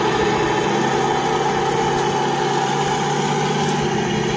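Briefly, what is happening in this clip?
Large radio-controlled model Sherman Firefly tank running and manoeuvring, with a steady engine-like idle sound.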